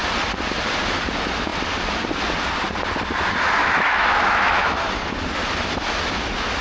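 Steady road and wind noise from a car driving at speed, with a low rumble underneath. A little past three seconds in, an oncoming car passes with a brief rush of noise that swells and fades.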